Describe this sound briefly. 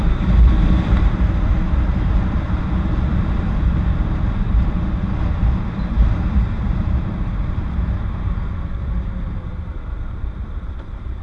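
Kawasaki Ninja sport motorcycle under way: engine running at cruising speed beneath heavy wind rush on the bike-mounted microphone.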